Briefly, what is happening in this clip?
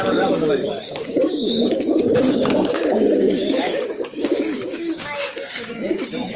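Several domestic pigeons cooing, their calls overlapping and coming in repeated spells.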